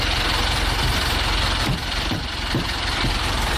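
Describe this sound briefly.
Zetor tractor's diesel engine running close by with a steady low throb.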